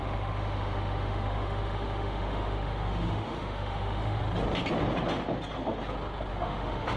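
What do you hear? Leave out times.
Tractor diesel engine idling steadily.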